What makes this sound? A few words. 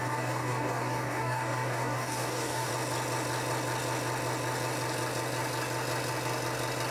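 scroll saw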